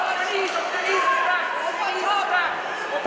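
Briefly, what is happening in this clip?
Many voices from the crowd and the fighters' corners calling out at once in a large hall, no one voice clear, with a few thuds of the grappling fighters hitting the mat.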